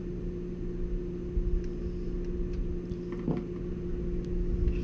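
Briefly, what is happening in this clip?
Small scattered clicks and taps of hands and a screwdriver working wires at a switching power supply's screw terminals, over a steady electrical hum.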